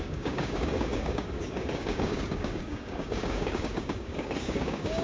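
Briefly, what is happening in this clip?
Train running on rails: a steady rumble with a fast clatter of wheels on track.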